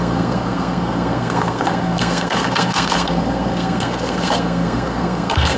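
Unboxing handling sounds: a quick run of light clicks and rustles in the middle, a few more after it, and one louder knock near the end, over a steady low hum.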